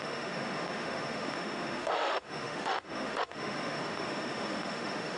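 Steady hiss of a small plane's cabin noise heard through the headset intercom, broken by short bursts of radio static that start and stop abruptly, about one and a half, two and a half and three seconds in, and a longer burst near the end.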